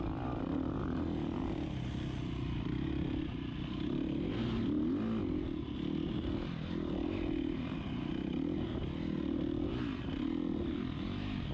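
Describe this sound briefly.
2013 KTM 250 XC-F four-stroke single-cylinder dirt bike engine running hard under race load, its pitch rising and falling continuously with the throttle.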